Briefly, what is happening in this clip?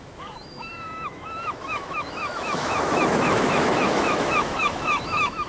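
Ocean surf with a flock of birds calling over it in many short, quick calls.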